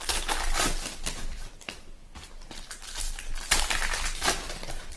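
Foil wrapper of a 2020 Panini Select Baseball card pack crinkling as it is pulled open and handled, in bursts, busiest near the start and again about four seconds in.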